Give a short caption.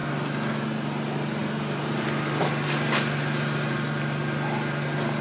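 A small electric motor humming steadily.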